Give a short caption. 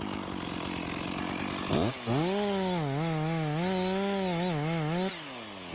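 Stihl 046 two-stroke chainsaw working through small pine stems.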